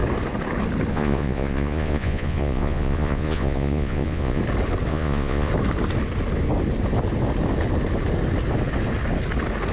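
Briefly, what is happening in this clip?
Electric mountain bike riding down a dirt trail: tyre noise with many sharp clicks and rattles from the bike.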